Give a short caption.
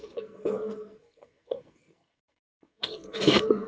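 Close-miked eating noises from a man eating rice and curry with his fingers.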